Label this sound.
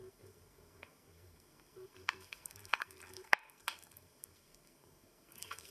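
cookware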